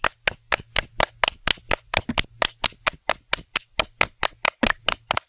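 A quick, uneven run of sharp taps or claps, about six a second, over a faint low hum.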